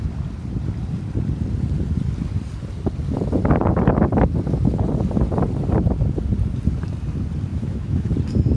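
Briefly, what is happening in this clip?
Wind buffeting the microphone: a loud, gusty low rumble.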